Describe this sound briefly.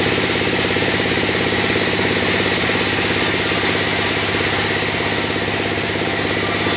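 Large log bandsaw mill running with a steady, engine-like drone while logs are sawn into beams.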